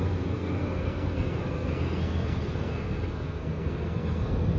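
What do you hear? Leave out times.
BMW K1200 inline-four motorcycle engine running steadily under way, with wind rushing over the microphone.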